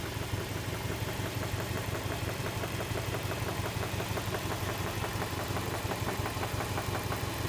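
Subaru EJ208 twin-turbo flat-four engine running steadily with a rapid, regular knock ticking over the engine note: the engine knock the car is being checked for.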